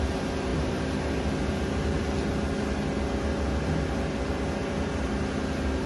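Steady machinery drone: a constant low hum under an even rushing noise from the workshop's running equipment.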